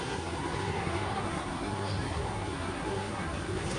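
Steady low background rumble with a faint continuous hum, with no distinct strokes or knocks.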